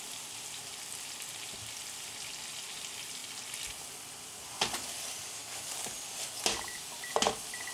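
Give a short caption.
Butter, sugar and soy sauce glaze sizzling and bubbling in a frying pan as sweet potato chunks are tossed through it.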